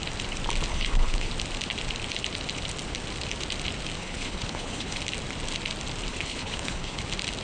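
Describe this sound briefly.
Underwater crackle heard through a GoPro housing: a dense, faint stream of tiny clicks and pops, with a few louder knocks scattered through.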